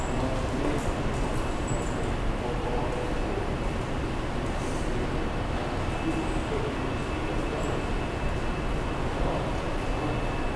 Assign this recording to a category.
Soundscapes > Urban